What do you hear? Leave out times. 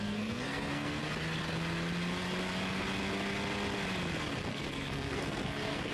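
Engine of a Stinger-class dirt-track race car heard from inside the cockpit, running hard around the oval. Its pitch climbs and falls back a few times, over a steady rush of wind and road noise.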